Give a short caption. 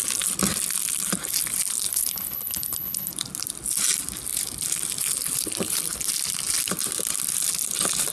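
Hands squishing, stretching and folding blue slime packed with clear beads, mixing two slimes together: a continuous run of sticky crackles, clicks and small pops, with a few louder pops now and then.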